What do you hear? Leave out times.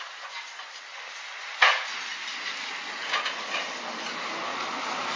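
Hydraulic concrete crusher on a Cat 345C L excavator biting into a reinforced concrete silo wall: crunching, crumbling concrete with scattered sharp cracks and falling rubble.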